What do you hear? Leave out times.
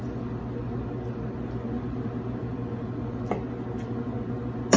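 A metal fork clinking and tapping against a glass bowl and a plate while an onion ring is dipped in batter and dredged in flour.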